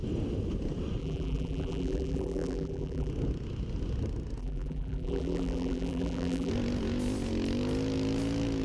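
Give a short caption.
KTM 530 EXC dirtbike's single-cylinder four-stroke engine running under load while riding, its pitch rising and falling with the throttle.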